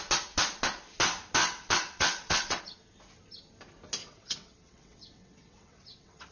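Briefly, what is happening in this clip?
Hammer blows at the bottom track of an aluminium sliding door during installation.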